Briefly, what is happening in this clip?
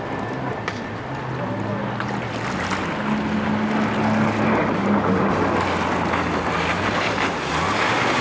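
Sea-Doo RXT 255 RS personal watercraft's supercharged engine running at speed, its pitch rising and falling with the throttle through the turns, over the hiss of the jet's spray.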